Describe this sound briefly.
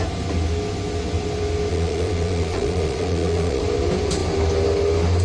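Potain MC 310 tower crane's drive motors running, heard from inside the operator's cab: a steady low hum with a thin whine that sags and rises slightly in pitch as the load is moved.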